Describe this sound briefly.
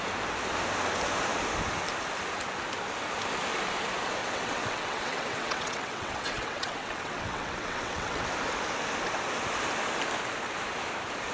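Sea water washing and breaking around rocks: a steady rushing of small waves, with a few sharp clicks.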